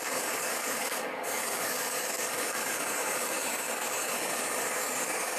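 Smoke-generator heating element, powered from a 12 V battery, giving a steady sizzling hiss as it makes smoke. A click comes about a second in, and the higher part of the hiss drops out for a moment just after it.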